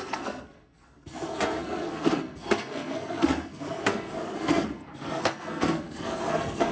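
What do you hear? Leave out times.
Homemade steel robot suit's motors and metal joints working as it moves and swings its arm.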